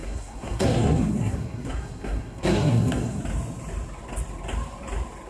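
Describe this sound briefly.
Heavy-machinery workshop noise.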